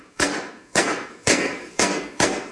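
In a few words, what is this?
balloon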